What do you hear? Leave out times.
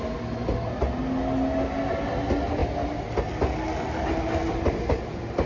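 Meitetsu 3500 series electric train pulling out of the station, its motor whine rising in pitch as it accelerates.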